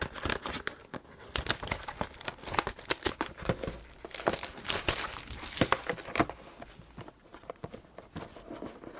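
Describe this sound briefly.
Plastic shrink wrap being torn and crinkled off a sealed cardboard trading-card box.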